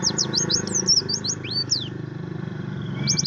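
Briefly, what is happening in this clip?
White-eye (pleci, the buxtoni form) singing.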